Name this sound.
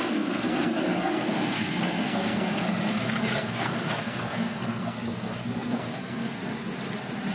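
homogenizer mixer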